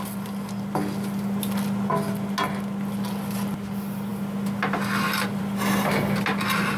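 Wooden spoon and metal spoon stirring and scraping thick cheese sauce in a cast iron skillet, with several short knocks of the utensils against the pan, over a steady low hum.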